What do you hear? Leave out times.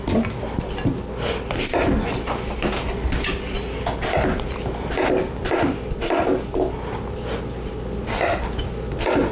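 Chef's knife cutting potatoes on a wooden butcher block: a dozen or so sharp knocks of the blade on the board at an uneven pace, with short pauses between runs of cuts.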